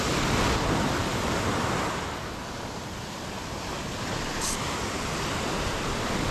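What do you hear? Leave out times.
Ocean water sloshing around a camera held at the waterline, heard muffled with light gurgles and knocks while the microphone is under water.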